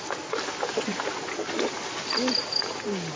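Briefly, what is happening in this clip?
A steady high-pitched insect drone.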